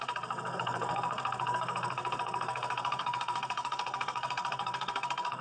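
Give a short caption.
A scroll saw running at slowed speed, its skip-tooth blade stroking up and down as it cuts a thick laminated walnut block. The sound is steady.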